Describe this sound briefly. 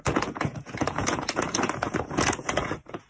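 Plastic treat packaging crinkling and crackling as it is handled and a ring-shaped dog chew is taken out.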